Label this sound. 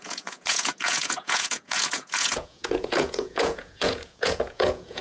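slime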